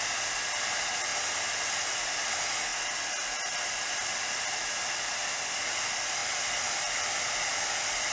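Electric hot-air blower running steadily, a rush of air with a fan whine. It is warming the screen adhesive so the glass digitizer can be lifted.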